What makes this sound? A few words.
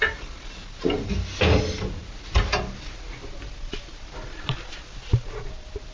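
oven door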